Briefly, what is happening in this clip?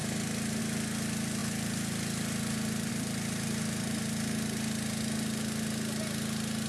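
Small river boat's engine running at a steady drone.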